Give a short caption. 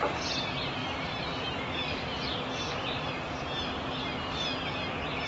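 Songbirds chirping and calling.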